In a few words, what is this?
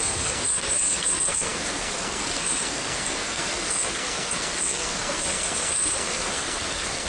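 noise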